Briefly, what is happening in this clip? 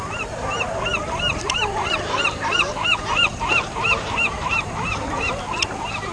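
A chorus of California sea lions barking, with many overlapping honk-like barks.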